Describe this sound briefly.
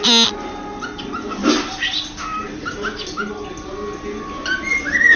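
White-faced cockatiel calling and whistling.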